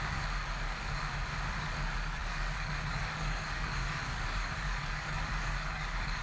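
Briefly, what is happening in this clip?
Yamaha FZ6 inline-four motorcycle cruising at a constant highway speed: a steady low engine drone mixed with a loud rush of wind, with no change in pace.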